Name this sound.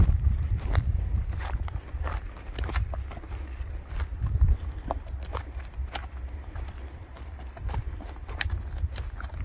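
footsteps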